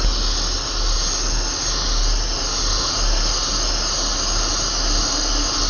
Sound effects > Objects / House appliances
AIRHiss-Blue Snowball Microphone, CU Can, Spray Nicholas Judy TDC
A spray can spraying.
Blue-Snowball, hiss, can, air, Blue-brand, spray